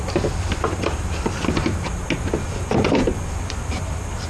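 Plastic air filter housing being pressed into place by hand: scattered light plastic clicks and knocks, with one louder knock about three seconds in.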